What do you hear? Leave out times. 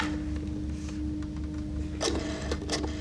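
Desk telephone handling.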